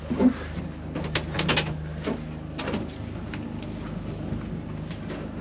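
A few light knocks and clicks in the first three seconds, over a steady low hum.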